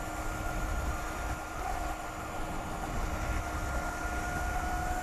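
Burromax electric minibike riding at traffic speed: heavy wind rush and road rumble on the microphone, with a steady high whine from the electric motor and chain drive that creeps slightly higher in pitch partway through.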